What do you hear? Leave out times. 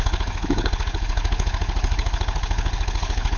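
Sonalika tractor's diesel engine revving hard while stuck in sand.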